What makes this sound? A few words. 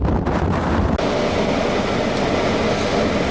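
wind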